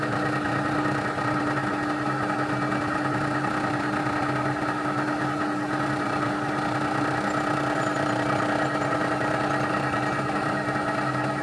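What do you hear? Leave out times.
TOS FNK25A milling machine running, its face-mill cutter skimming the deck of an aluminium GM three-cylinder cylinder head under a coolant mist spray: a steady machine hum with several held tones.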